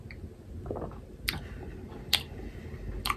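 Soft mouth sounds of someone tasting hot tea: a faint sip from a mug at the start, then three small lip-and-tongue clicks as he tastes it.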